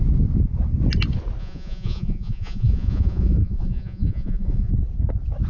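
A dog-training clicker clicks once, a quick double snap about a second in, marking a German Shepherd puppy's behaviour on the place board, over a steady low rumble.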